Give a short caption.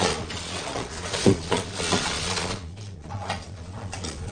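Packing tape on a cardboard box being slit with a small blade.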